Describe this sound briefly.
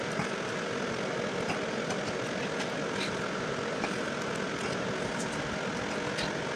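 Steady background noise with a few light clicks and taps as the metal spacer ring and legs of a plant stand are handled and fitted.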